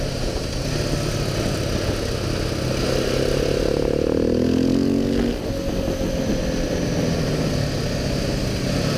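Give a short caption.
KTM 690 SMC R's single-cylinder engine running hard as the bike is ridden, its pitch climbing and dropping repeatedly with throttle and gear changes.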